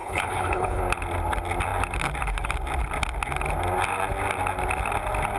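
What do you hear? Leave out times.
Sea-Doo personal watercraft engine running at speed, with rushing water and spray against the hull.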